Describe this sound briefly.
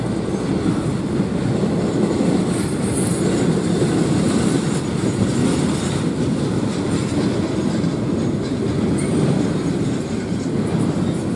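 Cars of an intermodal freight train rolling steadily past: a continuous rumble of steel wheels on rail, with high-pitched wheel noise coming and going.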